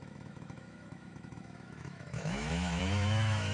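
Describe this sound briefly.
Stihl chainsaw cutting into a felled trunk at full throttle, its pitch sagging as the chain bites into the wood.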